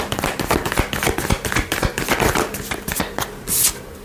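A tarot deck being hand-shuffled, with rapid, irregular light clicks and taps of cards slipping and slapping against each other. A short swish comes near the end.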